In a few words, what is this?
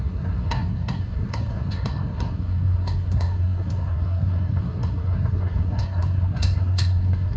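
chopsticks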